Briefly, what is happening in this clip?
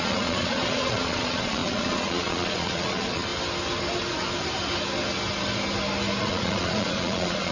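Sawmill bandsaw running and cutting lengthwise through a teak log as the carriage feeds it: a steady mechanical noise.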